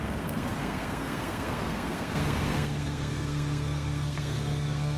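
City street traffic noise. About halfway through it gives way to a steady low hum with a few held tones underneath quieter street noise.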